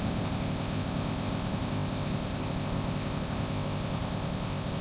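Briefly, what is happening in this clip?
Antique circular sawmill running: the large circular blade sawing a pine log over the steady drone of the mill's power unit.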